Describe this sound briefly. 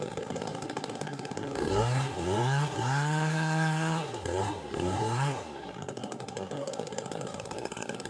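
Chainsaw idling steadily.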